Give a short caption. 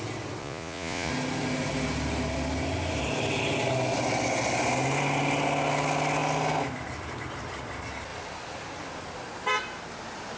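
Classic cars driving off one by one.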